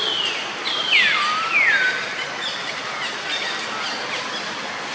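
Bird calls: a run of clear whistled notes, each sliding down in pitch, several close together in the first two seconds and fainter ones after, over a steady outdoor hiss. A single sharp click near the end.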